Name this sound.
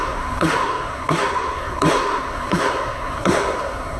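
log chopping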